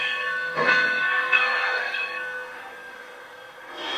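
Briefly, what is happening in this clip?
Lionel O-gauge model steam locomotive's onboard sound system.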